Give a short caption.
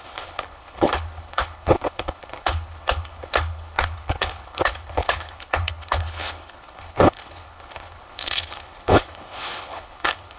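A length of dead wood being struck with a hand-held tool.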